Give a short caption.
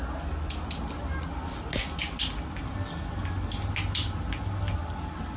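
Scattered short, sharp clicks and taps.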